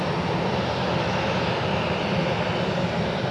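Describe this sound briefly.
Airbus A320's CFM56-5 turbofan engines running at low power as the jet taxis.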